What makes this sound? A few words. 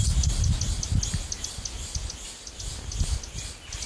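insects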